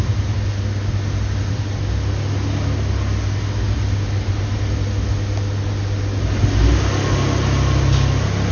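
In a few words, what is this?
machine hum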